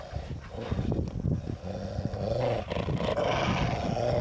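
Dog play-growling during a tug-of-war over a rope toy, a wavering growl that builds and grows louder toward the end.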